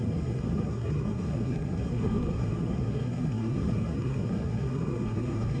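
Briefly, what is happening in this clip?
Steady cabin noise inside a Bombardier CRJ-900LR jetliner on descent: a constant deep rush of airflow and the rear-mounted General Electric CF34 turbofan engines, with a thin steady whine above it.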